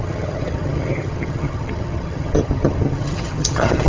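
A man quietly sipping and swallowing beer from a glass over a steady low room hum, with a few faint ticks in the second half. A soft knock near the end as the glass is set down on the bar top.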